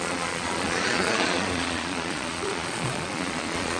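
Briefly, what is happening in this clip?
Slot cars lapping a multi-lane Carrera track.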